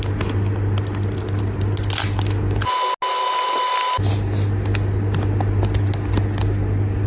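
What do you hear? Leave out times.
Foil Pokémon Scarlet & Violet–151 booster pack wrapper being handled and torn open, crinkling with a few sharp crackles at intervals, over a steady low hum.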